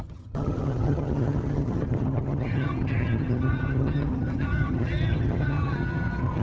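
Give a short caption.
A bass boat's outboard motor running at speed, with heavy wind noise on the microphone.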